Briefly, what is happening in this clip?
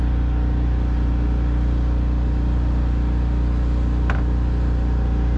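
Petrol outboard motor running steadily, pushing the sailboat along under power in a calm.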